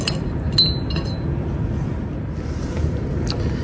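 Spatula clinking lightly against a glass graduated cylinder as magnesium powder is tipped in: a few light clinks in the first second and a half, and one more near the end.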